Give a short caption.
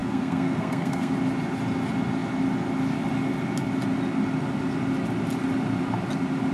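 A steady mechanical drone with several held tones, with a few sharp clicks.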